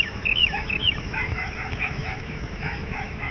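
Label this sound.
bird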